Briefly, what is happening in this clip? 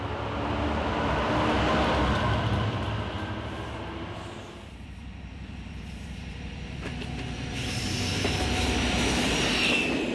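Diesel locomotives passing under hard power, a heavy engine rumble with wheels on the rails, swelling and fading in waves.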